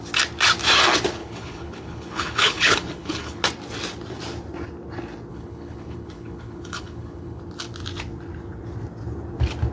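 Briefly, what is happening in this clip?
Fresh corn husks being torn and peeled off ears of corn by hand: scattered short tearing rips and crackles.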